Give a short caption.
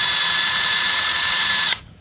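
Cordless drill boring into an aluminium automatic-transmission valve body through a shift kit's drill guide.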